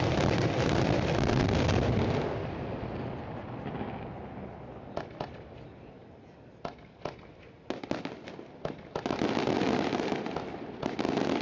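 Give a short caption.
Daytime fireworks: two single loud bangs of aerial shells.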